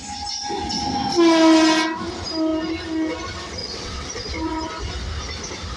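Horn of a WAG-9HH electric locomotive sounding one loud held blast about one and a half seconds in, then a few short toots, over the rumble and wheel clatter of a double-stack container train passing at speed.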